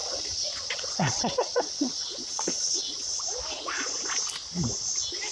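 A steady high chorus of insects chirring over the creek. Between a half and one and a half seconds in, a short run of louder, sharp sounds cuts through.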